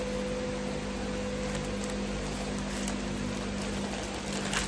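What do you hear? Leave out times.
Steady low hum with a few faint rustles and clicks, as plastic mailer packaging is handled.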